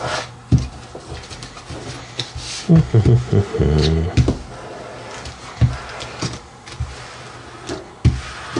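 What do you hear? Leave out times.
Hands kneading and working a soft, cookie-like dough stiffened with a little added flour: faint rubbing with scattered soft taps on the work surface.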